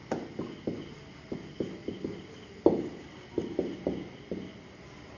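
Marker pen writing on a whiteboard: a faint string of short taps and strokes at an uneven pace, the loudest about two and a half seconds in.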